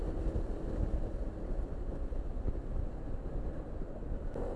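Riding noise from a Yamaha NMAX scooter on the move: steady wind rush on the microphone over the single-cylinder engine and tyre rumble. Near the end, a steady engine hum comes through clearly.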